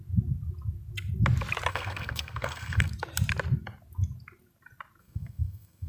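A metal spoon stirring and scooping through ice and liquid in a plastic basin of iced avocado and young-coconut drink, with clinks of ice and sloshing, mostly in the middle, among soft chewing sounds.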